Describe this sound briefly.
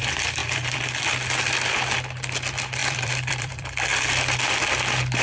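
Plastic packaging crinkling and rustling as items are handled and unwrapped.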